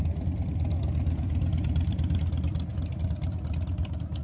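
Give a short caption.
Several Harley-Davidson cruiser and bagger motorcycles riding slowly past, their V-twin engines running with a deep, steady rumble.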